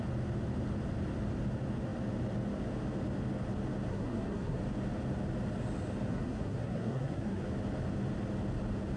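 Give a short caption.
A car cruising along a highway, heard from inside the cabin: steady road noise from the tyres with a low, even engine hum.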